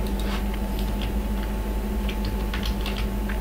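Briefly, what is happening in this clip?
Computer keyboard being typed on: irregular, soft key clicks at an uneven pace, over a steady low hum.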